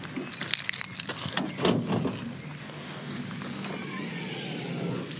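Car keys jangling and clicking in the hand, then the car's tailgate being lifted open, a drawn-out sound that slides up and down in pitch.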